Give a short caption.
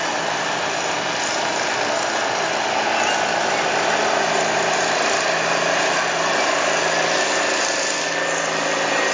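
Farmall Turbo tractor's turbocharged diesel engine running hard under load while dragging a pulling sled, with a thin high whine above the engine note.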